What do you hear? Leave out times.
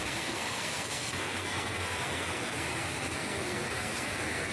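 Shallow, muddy rain-fed stream running over stones: a steady rushing and rippling of water in a bed that was dry before three days of rain.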